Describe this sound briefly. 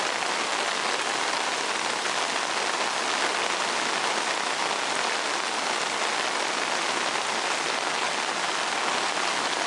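Steady rain falling on trees and rocky ground.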